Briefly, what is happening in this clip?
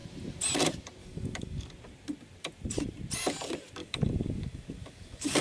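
Cordless drill run in short bursts, about three, driving screws into the wooden frame overhead, with small clicks and knocks of handling between them.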